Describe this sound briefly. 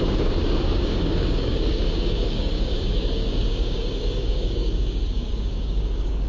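An Inekon T8M-700IT tram running along its rails, heard from outside the car body with a heavy low rumble.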